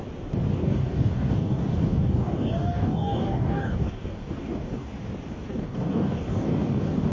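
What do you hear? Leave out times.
Wind buffeting the microphone over the wash of breaking ocean surf, rising and falling in gusts.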